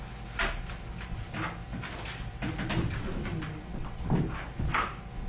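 Irregular knocks and thuds as a person gets up from the table and moves about the room. The loudest comes a little past four seconds in.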